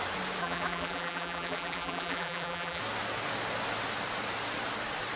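Heavy rain falling steadily, an even unbroken hiss, with faint low held tones underneath.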